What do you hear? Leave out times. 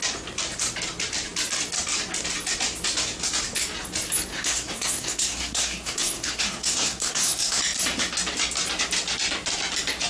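A basset hound rummaging in dog biscuit packaging.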